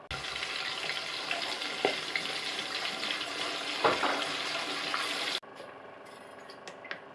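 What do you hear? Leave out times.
Steady hiss from a gas cooker burner with an enamel pot over the flame, starting and stopping abruptly. After it, quieter small ticks as sunflower oil is poured from a plastic bottle into the pot.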